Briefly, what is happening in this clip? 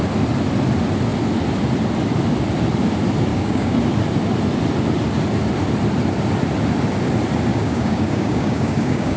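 Floodwater pouring fast over a rocky reservoir spillway in full flood: a steady, loud rush of churning water.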